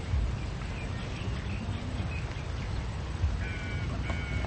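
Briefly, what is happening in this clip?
Outdoor background with a steady low rumble of wind on the microphone.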